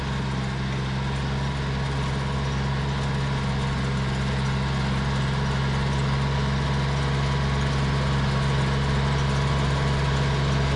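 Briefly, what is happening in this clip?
Three-cylinder Yanmar diesel engine of a C25R crawler dumper running at a steady speed.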